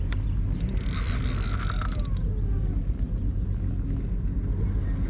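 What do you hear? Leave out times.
Shimano Beastmaster 10000 spinning reel being wound in on a surf rod.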